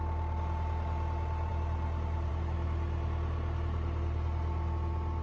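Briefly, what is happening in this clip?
Link-Belt truck crane's diesel engine idling steadily with an even, unchanging hum.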